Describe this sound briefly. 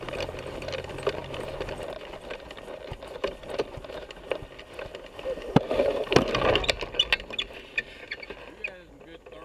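Steady rush of airflow over the hang glider's camera microphone during the final glide.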